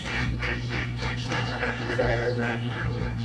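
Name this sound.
waterfowl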